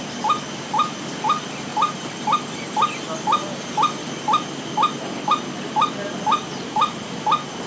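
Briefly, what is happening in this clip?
White-breasted waterhen call.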